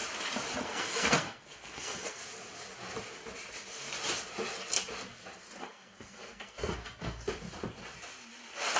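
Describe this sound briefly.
Brown packing paper rustling and crinkling, with irregular knocks and scrapes of cardboard and stiff kit parts being handled and lifted out of a cardboard box.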